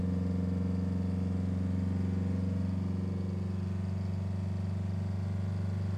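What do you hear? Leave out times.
Bus diesel engine idling steadily.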